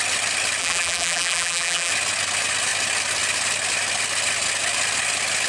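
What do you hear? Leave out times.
Bristol Hercules 14-cylinder sleeve-valve radial aircraft engine running steadily on its trailer test stand with the propeller turning.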